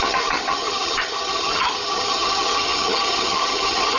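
KitchenAid stand mixer running steadily with its flat beater, creaming butter, sugar and egg in a steel bowl. A few sharp clicks come in the first two seconds.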